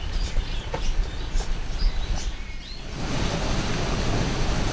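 Tropical forest ambience: a few faint bird chirps and small clicks, then a steady hiss of background noise that grows louder about two and a half seconds in.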